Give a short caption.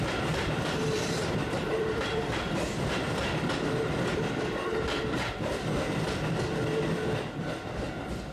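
Level-crossing warning bell ringing in a steady tone.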